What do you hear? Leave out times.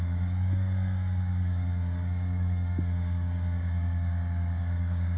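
An engine-driven machine running steadily at one speed, a low, even hum with overtones.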